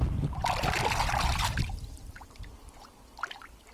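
Carp splashing in shallow water, loudest over the first two seconds, then dying down to a few small splashes.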